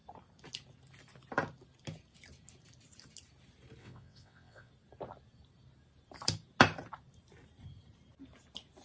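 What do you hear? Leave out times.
Close-miked eating sounds: chewing pizza and French fries.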